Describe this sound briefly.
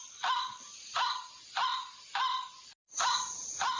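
White-breasted waterhen calls on a lure recording.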